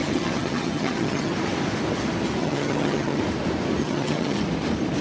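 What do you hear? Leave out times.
Freight cars of a passing freight train (autoracks, tank cars and bulkhead flatcars) rolling by close at hand: a loud, steady rolling rumble of steel wheels on the rails, with faint repeated clicks.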